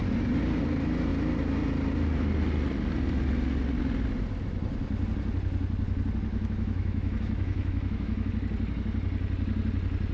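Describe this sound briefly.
Yamaha Ténéré 700 parallel-twin engine through a Mivv Dakar stainless aftermarket exhaust, running loud and steady.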